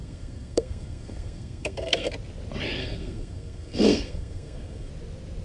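A man sniffing sharply through his nose a couple of times, the loudest sniff about four seconds in, with a few small clicks in between.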